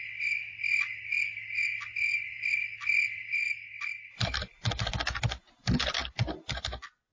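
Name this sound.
cricket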